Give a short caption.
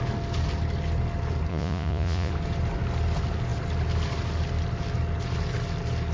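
Beneteau First 36.7 sailboat's inboard diesel auxiliary engine running steadily as the boat motors out of its slip.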